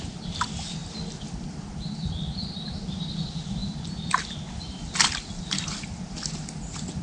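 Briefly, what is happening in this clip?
Small splashes and drips of water as a perch is handled in a landing net in the river.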